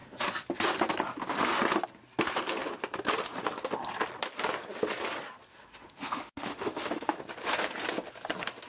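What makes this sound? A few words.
plastic jug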